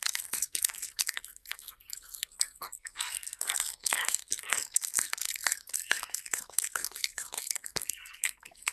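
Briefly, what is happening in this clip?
Cat chewing raw meat, close-miked.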